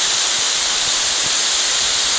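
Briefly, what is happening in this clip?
Waterfall's steady rush of falling water, an even hiss.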